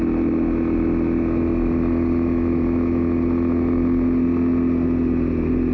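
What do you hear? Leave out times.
Honda CB300F single-cylinder engine running at a steady cruise, heard from on the bike.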